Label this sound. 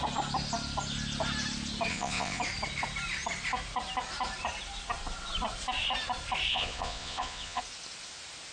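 chicken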